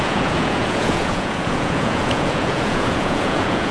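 Whitewater river rapids rushing steadily, an even noise with no let-up.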